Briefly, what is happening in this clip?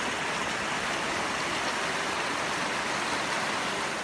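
Rain-swollen, muddy river rushing fast over rocks.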